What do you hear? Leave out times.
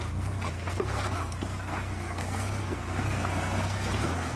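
1993 Ford Explorer Sport's 4.0-litre V6 running under load as the truck crawls over rocks and through mud, its note rising and falling with the throttle.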